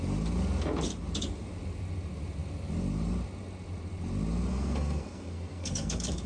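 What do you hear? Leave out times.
Heavy diesel engines of a hydraulic excavator and a crawler bulldozer working under load.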